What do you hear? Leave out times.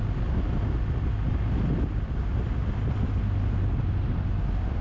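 Motorcycle riding at steady speed on an open road, with wind rushing over the microphone as a heavy, steady rumble and the engine's tone faint beneath it.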